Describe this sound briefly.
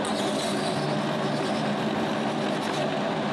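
Workshop machinery running steadily, with a hum of several held tones.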